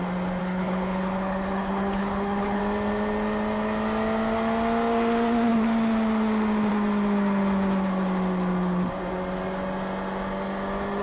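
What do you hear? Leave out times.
Kawasaki Z1000's inline-four engine running hard on track, its pitch climbing and easing smoothly with the throttle, over steady wind rush.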